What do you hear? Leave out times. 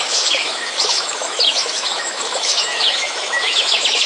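Many birds chirping and trilling over a steady rush of running water, with a faint, high, rapid ticking throughout.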